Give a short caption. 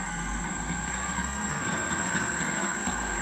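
3D-printed motor/generator running with a steady mechanical hum and a thin high whine.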